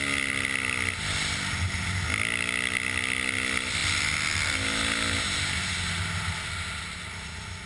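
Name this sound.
motorcycle engine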